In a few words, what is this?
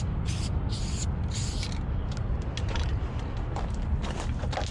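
spray can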